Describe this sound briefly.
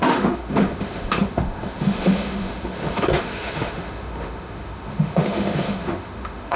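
Clear plastic cereal storage containers and their lids being handled and set down on a counter: a few separate clacks and knocks.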